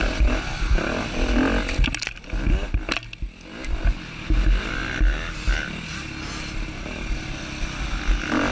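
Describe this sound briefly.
Husqvarna TC250R motocross bike engine revving hard and easing off again and again through the gears at racing speed, heard from on the bike, with wind rumbling on the microphone.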